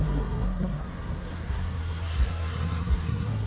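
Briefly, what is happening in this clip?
A G80 BMW M3's twin-turbo straight-six running at low revs as the car drives up slowly and pulls in close.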